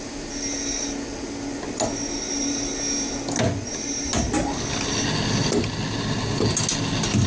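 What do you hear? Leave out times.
Small metal lathe running with a steady hum, broken by about a dozen sharp metallic clicks and knocks at irregular intervals as its tooling is swapped and handled.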